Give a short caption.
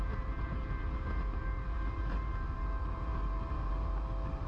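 Motorcycle running at road speed, with heavy wind rush and road rumble on the bike-mounted microphone; the engine note shifts a little now and then.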